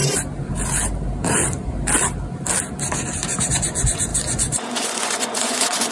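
An electric nail drill's hum stops about half a second in. After that comes the crinkling and rubbing of a paper wipe as it is rubbed over the fingernails, with a few sharper rustles, the loudest about two seconds in.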